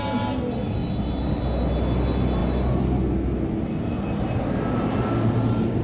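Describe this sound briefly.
A convoy of large diesel farm tractors driving past, engines running steadily low. Horns honk.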